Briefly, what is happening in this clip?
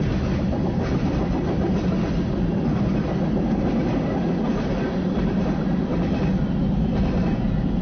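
Freight cars of a manifest train rolling steadily past at a grade crossing, their steel wheels clicking again and again over the rail joints.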